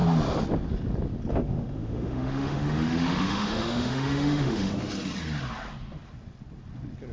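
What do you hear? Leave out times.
Pickup truck engine revving hard over and over, its pitch climbing and falling several times with long stretches held high, while the tires spin on wet asphalt.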